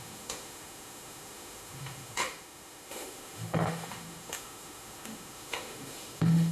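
Scattered light clicks and taps of tools and a circuit board handled on a workbench, roughly one a second, with two louder knocks near the end.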